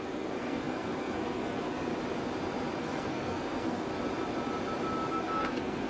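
Steady flight-deck noise of a Boeing 737-800 on final approach: the even rush of airflow and air-conditioning. About four and a half seconds in, a faint beeping tone at the pitch of the ILS middle-marker beacon sounds for a little over a second, then stops with a small click.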